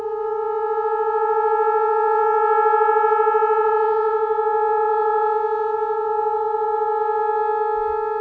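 Three trombones, multi-tracked by one player, holding a long, steady chord at a slow tempo, swelling a little over the first few seconds and otherwise unchanged.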